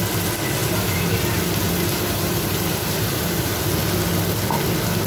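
Chopped mushrooms sizzling steadily in oil in a pan as mustard paste is stirred into them with a wooden spatula.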